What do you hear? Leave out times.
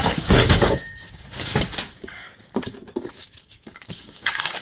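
Cardboard and paper rustling and scraping as a boxed item is handled and pulled from its shipping box.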